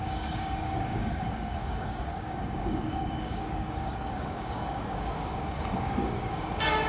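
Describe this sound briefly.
Electric express train approaching on the track.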